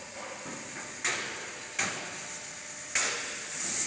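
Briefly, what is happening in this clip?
Roll-forming machine running as a corrugated steel roofing sheet feeds through its rollers.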